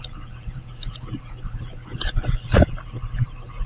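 Computer mouse and keyboard clicks: a few faint clicks near the start and about a second in, and a louder one just under three seconds in, over a low steady hum.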